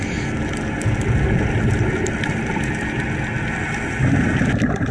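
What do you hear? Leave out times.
Underwater ambience heard through a camera housing.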